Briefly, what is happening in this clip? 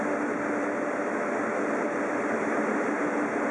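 Loud, steady mechanical drone: a constant low hum under an even rushing noise, like machinery or an engine running without change.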